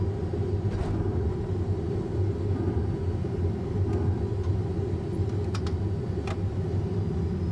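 Steady loud rumble of an Airbus A320 full flight simulator's cockpit sound, with its engines and ground roll on the runway. There is a sharp click a little over half a second in and three more around five and a half seconds in.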